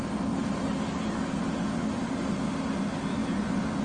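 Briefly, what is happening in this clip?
Aerial ladder truck's engine and hydraulics running steadily with a low hum.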